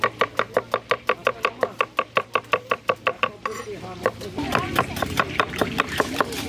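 Kitchen knife chopping red onions on a wooden board: quick, even strokes about five or six a second, with a short pause a little past the middle before the chopping resumes.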